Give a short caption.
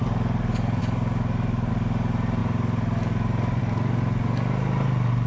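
Engine of a dryland-training quad (ATV) pulled by a sled-dog team, running steadily at low speed with an even, unchanging hum.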